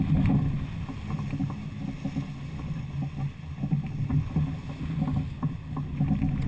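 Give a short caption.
Water rushing and splashing along the hull of a Laser II sailing dinghy moving fast under sail, mixed with wind buffeting the camera's microphone.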